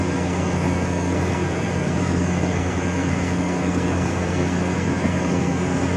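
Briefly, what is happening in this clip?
Steady machine hum with a low droning tone from a powered-up CNC turning lathe standing idle, its fans and drives running but not cutting.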